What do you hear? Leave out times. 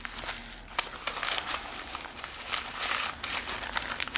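Small plastic zip bags crinkling and rustling as they are handled and gathered up, an irregular run of crackles.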